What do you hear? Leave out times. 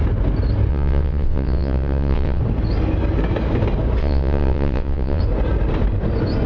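Double-stack intermodal train's container well cars rolling past: a steady rumble and rattle of steel wheels on the rails, with clicks over the rail joints and occasional faint, high wheel squeals.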